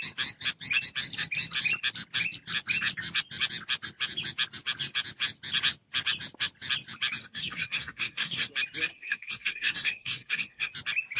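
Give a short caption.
Bulbuls chattering in a dense, unbroken chorus of quick overlapping calls. It is a bird-trapping lure mix of noisy sooty-headed bulbul calls combined with ruby-throated bulbul.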